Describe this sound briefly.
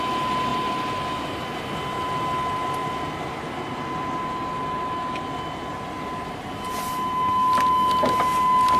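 Pickup cab warning tone sounding steadily while the door stands open.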